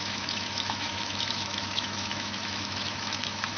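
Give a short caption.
Spiced minced-meat kebabs shallow-frying in hot oil in a pan, a steady sizzle with a low hum underneath.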